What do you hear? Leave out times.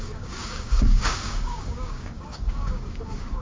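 Stacks of trading cards being handled and set down on a table: soft rustling of card stock.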